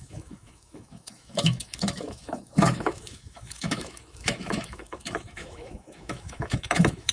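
Shrimp gill net being paid out over the wooden side of a small boat, with irregular light knocks, rustling and pattering as the net slides over the gunwale and drops into the sea.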